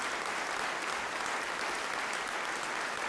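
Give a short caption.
Audience applause in a large hall.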